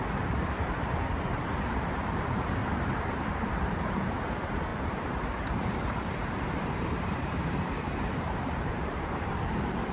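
Steady rumbling travel noise heard from inside a moving vehicle, with a faint high hiss coming in for a couple of seconds past the middle.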